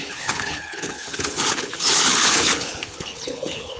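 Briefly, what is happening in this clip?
A wooden-framed wire-mesh bird cage holding parrots being shifted across a concrete floor, with clattering and scraping.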